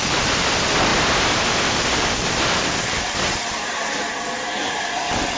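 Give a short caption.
Peppercorn A1 Pacific steam locomotive 60163 Tornado, a three-cylinder engine, getting under way at close range, with a series of sharp exhaust beats.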